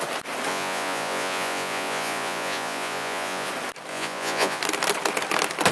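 Heavy rain pouring in a steady hiss. About four seconds in, the sound changes to closer, sharper raindrops hitting a surface.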